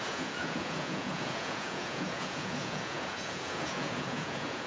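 Freight train of coal hopper cars rolling past, with a steady noise of steel wheels running on the rails.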